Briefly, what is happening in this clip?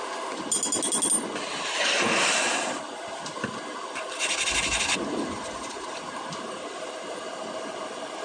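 X1 400 W semiconductor pulse laser welder working underwater, its torch tip on steel in a water tray.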